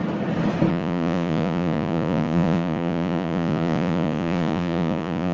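A stir-fry of sweet potato leaves and sardines simmering in a frying pan as it is stirred with a plastic spatula, over a steady low rumble.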